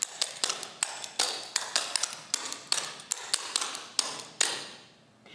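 Clogging shoe taps striking a hardwood floor in a quick, even run of clicks, the dancer stepping four clogging basics (double step, rock step); the taps stop a little before the end.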